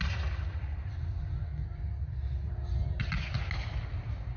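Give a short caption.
Fireworks display firing: three volleys of sharp bangs.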